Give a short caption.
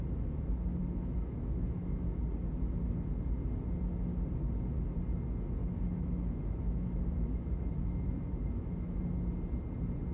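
Steady low rumble of a car ferry's engines and machinery heard from inside a passenger cabin, with a faint thin whine above it.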